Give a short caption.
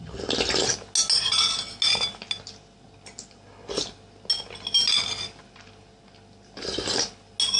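Metal spoon clinking against a ceramic soup bowl, with wet slurping sips of soup.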